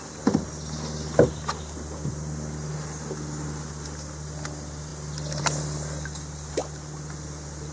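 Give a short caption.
A steady, low engine drone, likely a propeller plane overhead, runs throughout.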